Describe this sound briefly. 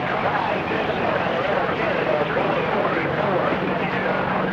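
CB radio receiving distant skip stations on channel 28: a loud, noisy wash of static with garbled, overlapping voices too weak to make out.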